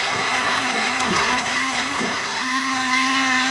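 Imaco countertop blender running, chopping spinach leaves: the motor's pitch dips and recovers several times as it takes the load, then holds steady. Near the end the motor is switched off and winds down with a falling pitch.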